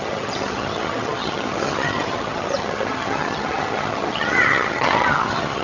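Outdoor ambience: a steady background hiss with scattered faint, short bird chirps, a louder curved call a little before four and a half seconds in, and a single sharp click right after it.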